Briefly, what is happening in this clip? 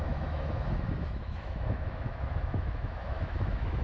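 Scania S650 V8 truck on the move at low speed: steady engine rumble with road noise, heard through the open cab window.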